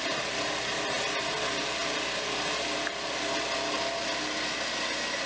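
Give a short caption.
Turbo swing-blade portable sawmill running steadily, its small engine driving the circular blade as it saws along a log.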